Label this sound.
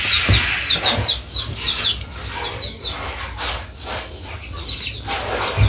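chicken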